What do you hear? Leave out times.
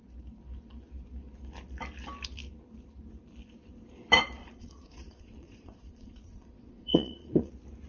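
A gloved hand stirring flour and water into a sticky dough in a plastic bowl: quiet soft scraping and squishing.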